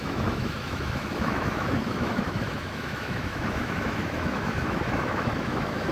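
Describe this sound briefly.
Wind rushing over the microphone on a moving motorcycle, over the steady running of the bike at road speed. Loud and unbroken, with a few faint, brief higher tones mixed in.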